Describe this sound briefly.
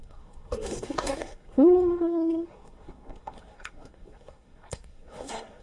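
Close-miked eating of beef and rice-cake soup: steady wet chewing with many small mouth clicks.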